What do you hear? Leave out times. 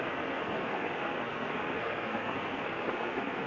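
Heavy rain pouring steadily onto leafy trees, an even, unbroken hiss.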